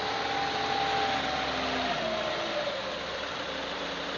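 John Deere compact utility tractor's diesel engine running under the loader, with a whine that slides down in pitch about halfway through.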